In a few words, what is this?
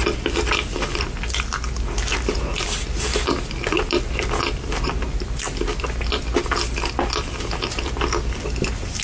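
eating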